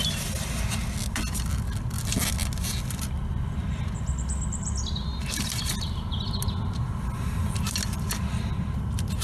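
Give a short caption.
Caulking gun squeezing out a bead of polyurethane seam sealer.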